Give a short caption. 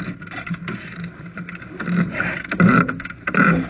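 Water rushing along the hull of a Farr 280 sportsboat under sail, with knocks and clatter from crew and deck gear.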